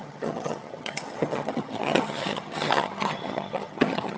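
A packet of dinnerware being opened by hand: irregular rustling and crinkling of packaging with a few light clicks and knocks.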